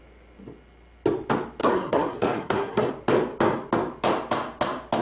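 A toddler's plastic toy hammer striking a pound-a-ball toy: two light taps, then from about a second and a half in a fast run of sharp blows, roughly three or four a second.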